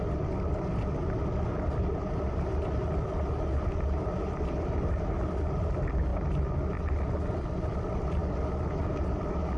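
Steady wind rushing over a handlebar-mounted camera's microphone on a road bike at about 28 km/h, mixed with the hiss of tyres on wet asphalt.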